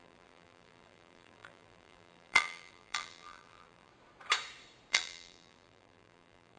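Metal parts of a compressor valve and its steel cage knocking together as the valve is set by hand into the cage: four sharp, ringing clinks in two pairs.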